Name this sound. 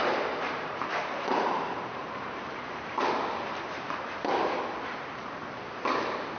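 tennis ball hit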